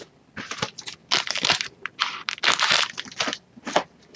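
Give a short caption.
Plastic wrapping on a box of trading cards crinkling and tearing as it is opened, with the cards handled. It comes in many short, irregular rustles with brief pauses between.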